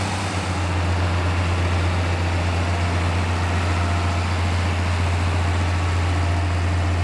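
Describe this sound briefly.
John Deere 55-series tractors' six-cylinder diesel engines pulling multi-furrow ploughs under load.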